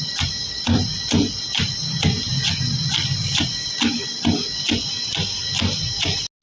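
Pestle pounding chunks of raw mango, onion and green chilli in a stone mortar for chutney: steady, evenly spaced knocks, about two to three a second, stopping abruptly just before the end.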